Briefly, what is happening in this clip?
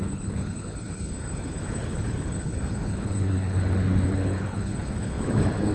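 Electric motor and propeller of a small foam RC plane running under power, heard from a camera mounted on the airframe.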